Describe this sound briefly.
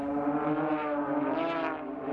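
Piston engines and propellers of the Blades' Extra 300 aerobatic aircraft droning overhead as a formation, a steady many-toned hum.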